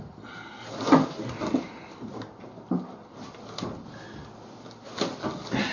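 Gloved hands handling a spin-on diesel fuel filter on its housing: scattered rustles and light knocks, the loudest about half a second in and again near the end.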